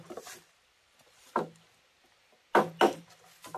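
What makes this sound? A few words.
wood chopping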